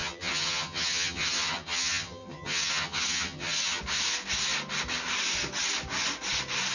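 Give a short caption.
Hand sanding with a small block of 150–220 grit sandpaper over dried chalk-finish paint on a fabric chair seat.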